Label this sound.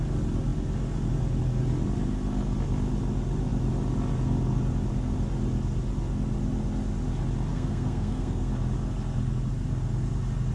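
mechanical drone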